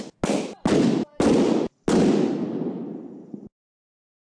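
A rapid series of five hydroxy (HHO) gas explosions from gas-filled bubble packaging bags, sharp booms close together. The last boom rings on with a long echo for about a second and a half before cutting off suddenly.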